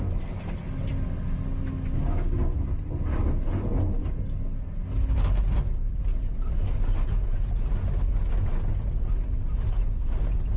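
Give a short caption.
Caterpillar 335 excavator running steadily under work, with irregular knocks and scrapes of rock against the bucket.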